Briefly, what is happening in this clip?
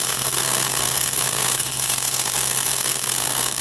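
MIG welder running a bead around the joint between a rod eye and a chrome hydraulic cylinder rod: a steady arc hiss and crackle over a low hum.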